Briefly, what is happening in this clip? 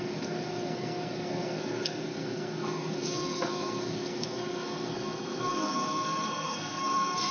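Automatic car wash running: rotating cloth brushes working over a car under water spray, with a steady motor hum and spray hiss.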